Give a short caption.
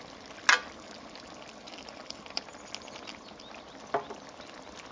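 Heavy cream poured into a simmering eggplant and tomato sauce in a stainless steel wok, with a spatula stirring and knocking against the pan.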